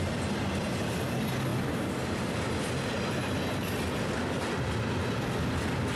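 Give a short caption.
CSX double-stack intermodal freight train rolling past steadily, a loud continuous rumble and clatter of steel wheels on rail.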